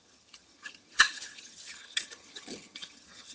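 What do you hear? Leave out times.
Gloved hands handling gimbal accessories in a foam-lined hard plastic case: rubbing, scraping and scattered clicks of parts being lifted and set down.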